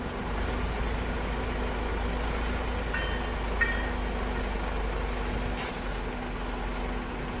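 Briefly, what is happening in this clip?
Small diesel shunting locomotive's engine running steadily as it creeps slowly along the track.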